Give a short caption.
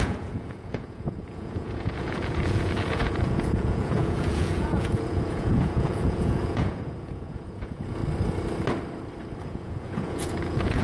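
Aerial firework shells bursting.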